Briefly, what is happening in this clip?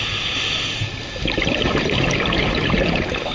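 Scuba diver breathing through a regulator underwater: a short hiss on each inhale.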